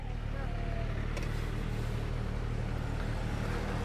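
Motorcycle engines idling, a steady low drone.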